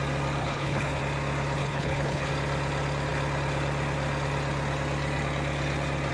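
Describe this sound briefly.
Mitsubishi 4D31 four-cylinder diesel truck engine, installed as a boat's inboard engine, running steadily at a constant speed with a steady low hum.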